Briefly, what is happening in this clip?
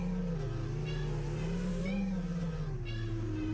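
FPV racing quadcopter's brushless motors and propellers whining, heard close up from the onboard camera.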